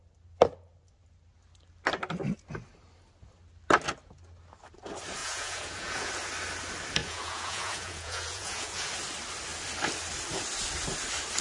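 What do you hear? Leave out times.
Several sharp knocks on a plywood table.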